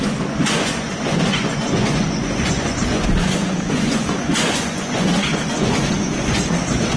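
Footsteps of several people walking on a concrete floor, mixed with clothing and handheld-camera rustle, with a couple of sharp clicks about a second in and again past halfway.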